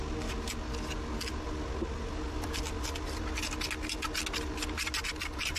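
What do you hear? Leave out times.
Steel tuckpointing trowel scraping and tapping mortar into concrete block joints.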